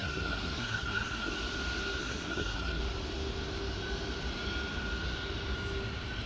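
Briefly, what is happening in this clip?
Airbus A340-600's four Rolls-Royce Trent 500 turbofan engines running: a steady jet rush with a steady whine, slowly growing fainter.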